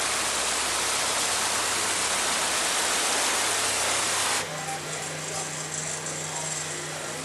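Rushing mountain stream water over rocks, a steady loud wash that cuts off suddenly about four seconds in. A low steady hum with faint outdoor background follows.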